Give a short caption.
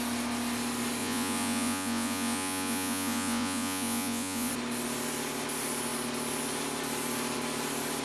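Gravity-feed spray gun hissing with compressed air as it sprays paint onto a car bumper.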